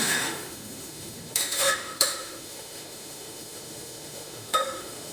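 Steel spoon stirring cauliflower curry in an aluminium pot, scraping and knocking against the pot about five times with a brief metallic ring, three of the strokes close together in the middle. A faint steady hiss of the cooking curry lies between the strokes.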